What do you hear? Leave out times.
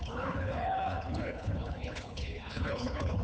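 Basketball game in play: the ball bouncing on the court floor amid players' footsteps, with players' voices calling out, echoing in a large sports hall.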